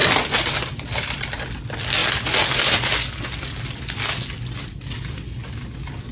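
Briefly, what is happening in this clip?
Plastic shrink-wrap being torn and peeled off a Blu-ray case, crinkling in several bursts with scattered clicks and taps in between.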